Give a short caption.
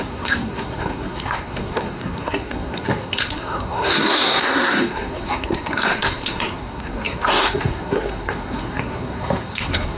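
Close-miked eating of a braised pig's trotter: wet chewing and biting into the soft skin, with many small clicking mouth sounds. A few louder noisy bursts stand out.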